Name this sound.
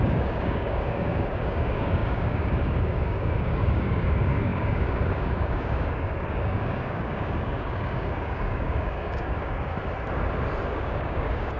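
jet engine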